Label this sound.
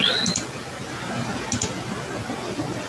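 mouse click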